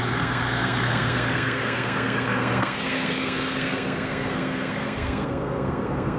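TIG welding arc running on the root pass of a stainless steel pipe joint: a steady hiss with a low hum. It stops with a short click about two and a half seconds in, leaving a steady background hiss.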